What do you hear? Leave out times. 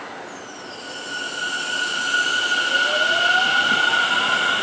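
Tobu 50070 series electric train pulling out and accelerating. The whine of its inverter and traction motors rises steadily in pitch over the rolling noise.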